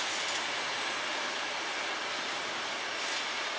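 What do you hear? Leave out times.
Empty flat wagons of a freight train rolling past: a steady rumble of wheels on rail, with a few brief high squeals from the wheels.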